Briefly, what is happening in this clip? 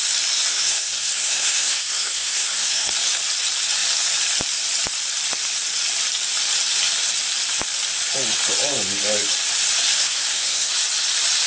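Strips of steak sizzling in hot oil in a wok over a gas flame, a steady frying hiss. A few sharp clicks sound over it.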